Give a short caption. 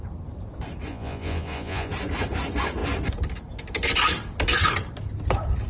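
Hacksaw sawing through PVC downpipe in quick, even strokes.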